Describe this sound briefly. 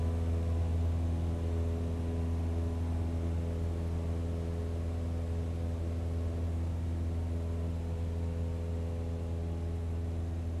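ATR 72 turboprop's engines and six-blade propellers running with a steady, even-pitched low drone, fading slowly as the aircraft moves away along the runway.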